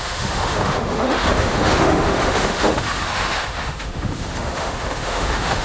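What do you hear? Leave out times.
Wind rushing over the microphone of a skier heading downhill, with the hiss of skis on the snow.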